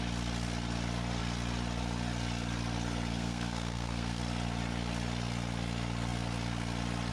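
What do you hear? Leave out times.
New Holland 3630 tractor's three-cylinder diesel engine running hard at steady revs as it pulls an implement on a chain through soft ploughed soil. The note holds without rising or falling.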